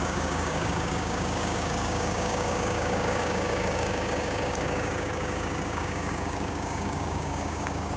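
John Deere 160LC excavator's 4045H 4.5-litre four-cylinder diesel engine idling steadily.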